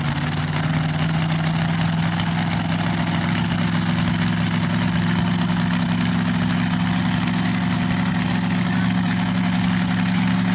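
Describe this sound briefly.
Supercharged V8 engine of a front-engine dragster idling loudly and steadily.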